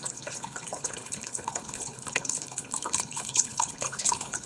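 Chicken stock pouring from a carton into a pot of stock, a steady stream splashing into the liquid with many small, irregular plops and drips.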